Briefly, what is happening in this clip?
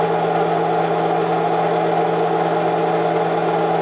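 Film projector running: a steady mechanical whir and hum that does not change.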